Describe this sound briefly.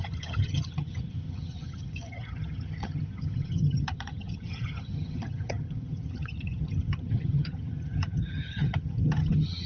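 Wet fishing net being hauled hand over hand into a small wooden boat, water dripping and splashing off the mesh back into the river.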